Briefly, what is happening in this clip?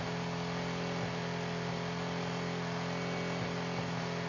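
Motorcycle engine revved to around 5000 RPM and held there for a charging-system voltage test.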